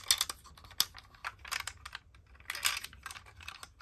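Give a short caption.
Clear plastic packaging crinkling as a die-cast toy ambulance is handled, with many scattered clicks and taps from the toy's parts and from setting it down on a wooden floor.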